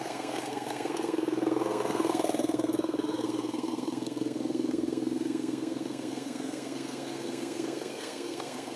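A motorcycle engine running steadily, getting louder a second or so in and easing off over the last few seconds.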